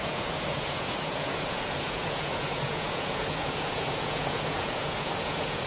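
Small waterfall pouring into a rocky pool: a steady, even rush of water.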